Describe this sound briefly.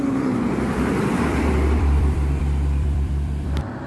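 Heavy diesel trucks running along a road, a steady low engine drone with tyre noise.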